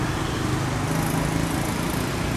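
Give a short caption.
CC 206 diesel-electric locomotive engine running with a steady low hum as the train approaches.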